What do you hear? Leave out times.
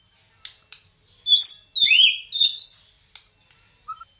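White-rumped shama singing.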